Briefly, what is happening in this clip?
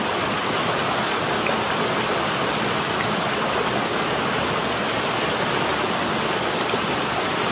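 Steady rush of a mountain headwater stream, a constant even wash of running water.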